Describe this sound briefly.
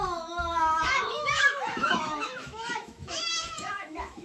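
Children's high voices calling out and chattering over one another as they play in a small room.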